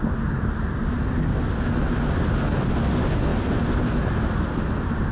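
Strong wind blowing across the microphone: a steady rushing hiss that grows brighter and a little louder through the middle.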